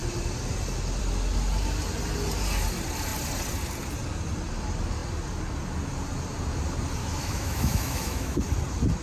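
Car driving: a steady low rumble of road and engine noise, with a few short low thumps about eight to nine seconds in.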